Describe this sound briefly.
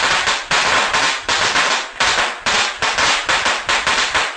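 High-voltage plasma spark discharging from a spark plug in a plasma (water spark plug) ignition circuit, driven wide open at about 120 volts: a loud, rapid, continuous crackle of snapping sparks.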